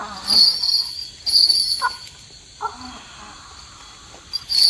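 Insects chirping in three short high-pitched bursts, about half a second in, a second later, and near the end.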